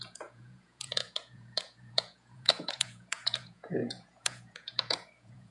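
A scattered run of about twenty light, sharp clicks and taps at irregular intervals, close by: hands handling hardware while working on an open computer.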